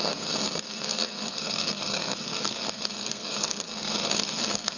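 A steady crackling hiss over a low, even hum. It starts abruptly just after the start and does not change.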